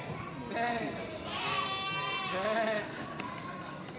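Children imitating sheep, bleating several times in a row in wavering, quavering voices, the loudest and highest bleat coming about midway.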